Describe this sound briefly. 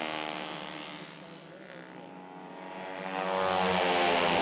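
Race-tuned four-stroke Vespa scooter engines passing at high revs.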